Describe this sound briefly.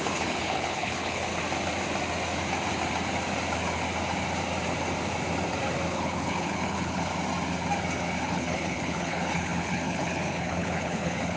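Rice combine harvester running, its engine hum and cutting and threshing machinery together in one steady mechanical noise.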